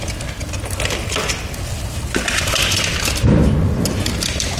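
Irregular soft clicks and crackles from a mother guinea pig shifting in hay and nibbling at her newborn pup during the birth, with a duller bump about three and a half seconds in.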